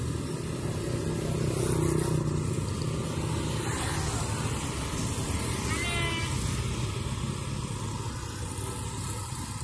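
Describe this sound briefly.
Motorcycles and a bajaj auto-rickshaw running at a railway level crossing: a steady mix of small engines idling and pulling away, swelling and fading as they pass.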